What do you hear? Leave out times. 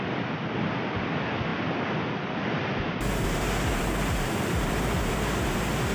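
Water released through the dam's spillway gates, rushing and churning loudly as white water.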